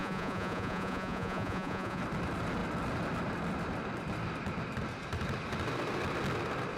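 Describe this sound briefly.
Mascletà firecrackers going off in a dense, unbroken barrage, the bangs blending into one continuous, very loud din: the closing 'terremoto' of the show.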